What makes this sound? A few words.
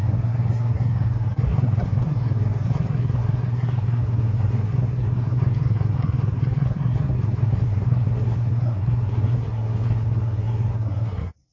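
utility vehicle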